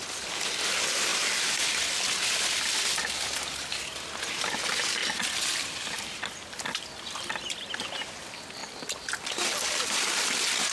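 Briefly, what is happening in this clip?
Muddy water sloshing and splashing in a shallow dug trench, with scattered small clicks and soil rustles.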